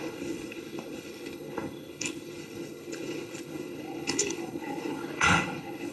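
Green chillies, garlic and ginger dropped by hand into a steel mixer-grinder jar: a few faint light clicks, then one sharp clunk with a short ring about five and a half seconds in.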